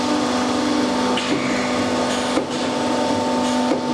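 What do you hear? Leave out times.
Factory machinery running with a steady electric hum that fades and returns, over scattered metallic clicks and knocks as steel parts are handled in a jig.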